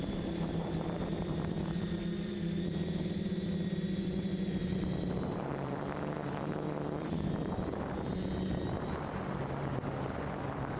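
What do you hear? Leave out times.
FPV quadcopter's electric motors and propellers buzzing in flight, heard from the onboard camera, the pitch wavering with throttle.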